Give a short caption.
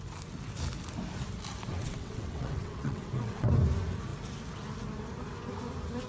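Honey bees buzzing as they fly in and out of a nest in a gap under a building's siding.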